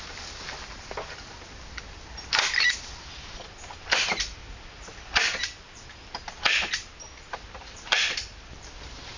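A hand tool chopping wood in a steady rhythm: five sharp blows about a second and a half apart, starting a couple of seconds in.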